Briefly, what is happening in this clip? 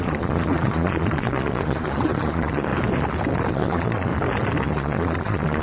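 Gorenoise track: a dense, steady wall of harsh noise with no clear pitch or beat.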